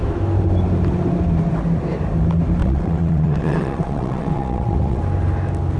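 A motor or engine running with a steady low hum; a faint thin higher tone joins about three and a half seconds in.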